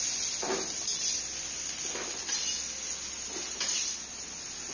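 Vegetables frying in butter in a steel kadai, with a steady sizzle. A metal spatula scrapes and clinks against the pan several times as the vegetables are scooped out.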